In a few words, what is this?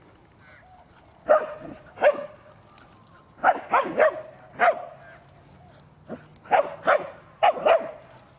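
dog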